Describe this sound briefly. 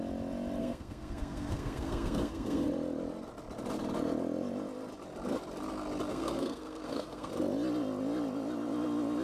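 Yamaha YZ125 two-stroke dirt bike engine revving under hard riding, its pitch climbing and falling through the gears with several brief dips in loudness.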